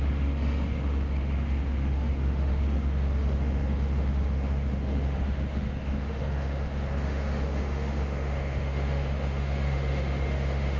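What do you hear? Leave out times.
Kubota Aste A-13 compact tractor's diesel engine running at a steady, even note while the tractor is driven slowly.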